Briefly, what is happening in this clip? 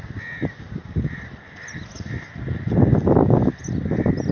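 Crows cawing again and again.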